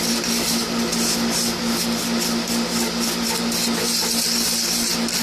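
A mixing tool stirring and scraping a stiff, crumbly paste of baking soda and lotion in a plastic container: a run of soft, irregular scratchy strokes. A steady low hum sits underneath.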